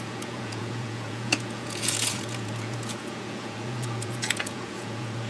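A few small sharp clicks and a brief rustle from handling a plastic single-serve coffee maker while it is set up with a pod, over a low steady hum.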